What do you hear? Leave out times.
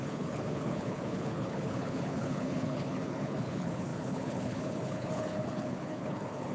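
Inside the cab of a Volvo VN780 semi truck climbing uphill: the diesel engine runs steadily under load over road noise. Several brief whooshes come as oncoming trucks pass.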